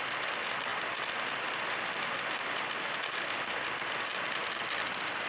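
Handheld firework burning, with a steady hiss and rapid irregular crackling.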